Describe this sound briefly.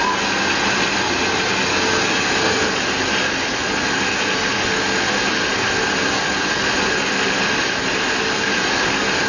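Nakamura-Tome NTJ-100 CNC turning center machining a stainless steel ball with a live milling tool under flood coolant. Steady machining noise with a constant whine.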